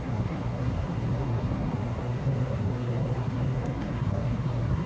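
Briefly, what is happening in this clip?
Steady low hum with hiss.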